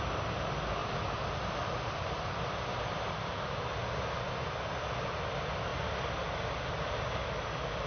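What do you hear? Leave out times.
Airbus A380's jet engines running at low thrust as the aircraft taxis on a wet runway: a loud, steady roar and hiss.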